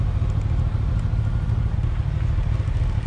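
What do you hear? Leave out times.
Motorcycle ridden along a road, heard from a camera mounted on the bike: a steady, loud engine rumble mixed with wind noise.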